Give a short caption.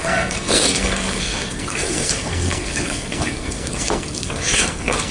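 Close-up eating sounds from two people eating rice and pork with their hands: chewing and mouth smacks, with fingers squishing food on the plates. It comes as irregular short clicks and smacks.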